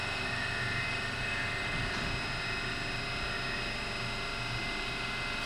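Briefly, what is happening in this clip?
Metro train standing at the platform with its equipment humming steadily, several thin high tones held over the hum, while its doors slide shut.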